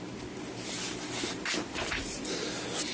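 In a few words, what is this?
paper pages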